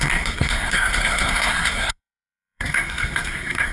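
Scattered hand claps, a sharp clap about every half second in the second half, over faint crowd chatter, broken by a brief total silence a little after two seconds.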